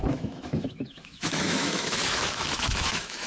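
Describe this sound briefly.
Bagged ice cubes poured into a plastic cooler, clattering in two long pours.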